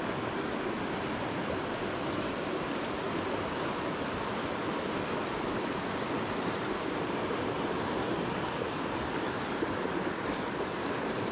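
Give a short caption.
Steady rush of fast river water pouring through rapids and around boulders.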